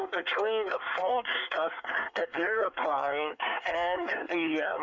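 Speech only: a man talking without pause on a radio broadcast.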